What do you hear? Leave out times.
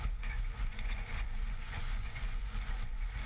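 1986 Toyota pickup driving over a gravel dirt road, heard from a camera mounted on the outside of the body beside the front wheel. A steady low rumble of tyres, wind on the microphone and engine, with a few small knocks from stones or the suspension along the way.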